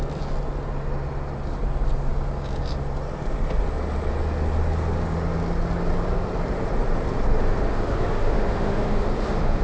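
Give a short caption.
A 2009 Jeep Wrangler Unlimited's 2.8 CRD four-cylinder turbodiesel heard from inside the cabin while driving, with a steady engine drone over road and tyre rumble.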